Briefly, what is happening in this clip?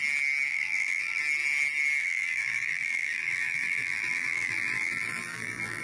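NeuMaster NRT0036 3.6-volt cordless rotary tool running with a steady high-pitched whine as its grinding bit feathers down the metal shell of an HY H17 spindle connector.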